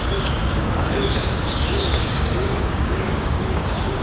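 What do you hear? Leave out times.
Small birds chirping and twittering over a steady low background rumble.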